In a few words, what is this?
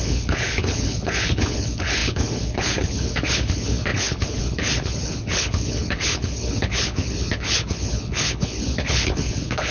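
air pump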